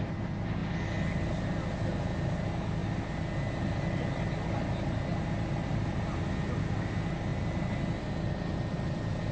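Helicopter's rotor and engine running steadily in flight, heard from inside the cabin as a loud, even drone with a thin steady whine above it.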